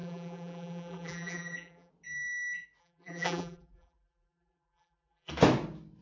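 Microwave oven running with a steady low hum that stops about one and a half seconds in, followed by its end-of-cycle beeps: two high beeps and a third cut short as the door is clicked open. Near the end comes a loud knock as the door is shut.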